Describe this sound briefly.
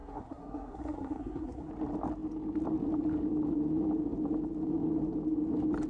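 Mountain bike rolling along a dirt trail, heard through a bike- or rider-mounted action camera: a steady hum from the tyres and drivetrain with many irregular clicks and rattles as the bike jolts over bumps.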